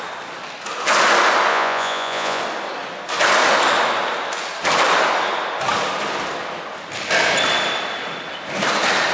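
Squash rally: the ball struck by racket and hitting the court walls about every couple of seconds, each sudden hit followed by a long fading echo in the court.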